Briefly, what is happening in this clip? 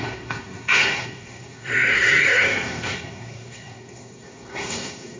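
Water buffalo calling.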